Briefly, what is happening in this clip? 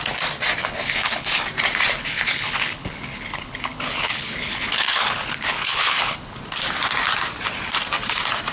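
Origami paper rustling and crinkling as hands fold and crease it, in irregular crisp rustles and small taps with brief pauses.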